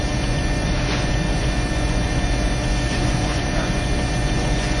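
Steady electrical hum with several constant tones over a low hiss, the room tone of a theatre recording, with a faint click about half a second in.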